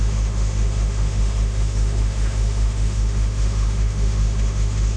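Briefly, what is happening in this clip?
A ferry boat's engine running steadily under way: a deep, even hum with a rapid regular throb that does not change.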